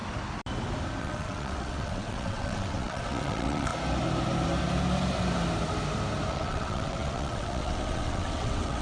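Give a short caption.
Buses' engines running close by as a single-decker bus pulls away, with a steady low rumble. Later a rising engine note as a bus accelerates past.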